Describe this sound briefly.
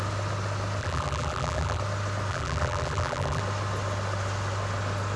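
Small crawler dozer's engine running steadily at a constant speed, with a strong low hum, as the machine plows snow with its blade.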